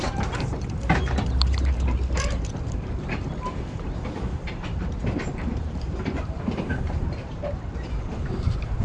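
Steady low rumble under small scattered clicks and knocks of fishing tackle being handled: the fish unhooked, a jig and bobber rigged, and the line cast again.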